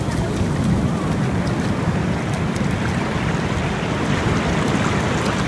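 Small waves washing up on a sandy beach: a steady rush of surf with wind rumbling on the microphone.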